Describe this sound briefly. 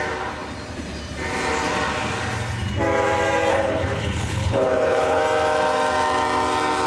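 Diesel locomotive's multi-chime air horn sounding a series of blasts, mostly long with a couple of short ones, as the train passes. A low engine rumble runs underneath.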